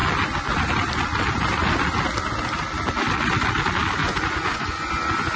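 Wind noise buffeting the microphone mixed with a Yamaha MT-15's 155 cc liquid-cooled four-stroke engine running at speed, about 100–110 km/h in fifth gear. The sound is a steady, rumbling rush with no distinct beat.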